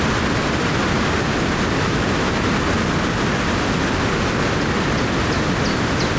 warns, skarl: small forest - the city, the country & me: trees swaying in the wind
stormy day (force 7), trees swaying in the wind, cars driving over cattle grid
the city, the country & me: june 24, 2013
24 June, 17:11